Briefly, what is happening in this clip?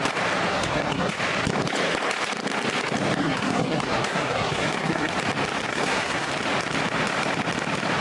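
A long string of firecrackers (a wala) going off in a rapid, unbroken chain of sharp cracks and bangs.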